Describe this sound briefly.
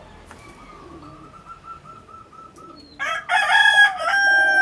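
Doves cooing in repeated short phrases.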